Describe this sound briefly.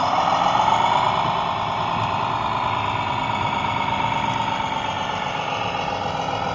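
Radio-controlled MAN tractor unit's sound module playing a simulated diesel truck engine, its pitch rising and falling repeatedly as the truck is driven, with a few short air-brake-like hisses.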